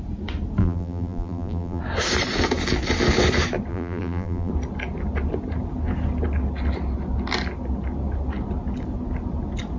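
Close-up eating sounds: a loud crunchy bite about two seconds in lasting over a second, followed by quieter chewing with small scattered clicks.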